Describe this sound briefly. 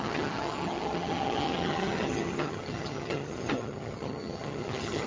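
Keio 8000 series electric train arriving at close range, its Hitachi GTO inverter whining in tones that fall slowly in pitch as the train brakes to a stop. The wheels click and rumble over the rail throughout.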